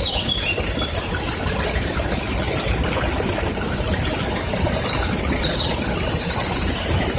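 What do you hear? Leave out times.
Songbirds singing faintly in woodland, a run of high-pitched chirps and quick fast trills, over a steady soft rush of a forest stream.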